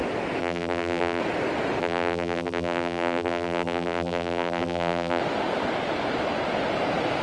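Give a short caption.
Waves breaking on a sandy beach: a steady wash of surf.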